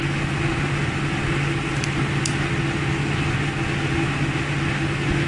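Steady machine hum with a low steady tone and an even fan-like hiss, with two faint light ticks near the middle.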